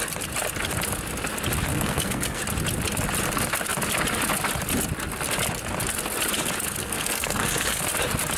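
Raleigh Tekoa 29er hardtail mountain bike riding down a rough dirt singletrack: tyres crunching over dirt and loose rock and the unsuspended frame and 3x8 drivetrain rattling over bumps, with an irregular clatter of small knocks over a steady rushing noise.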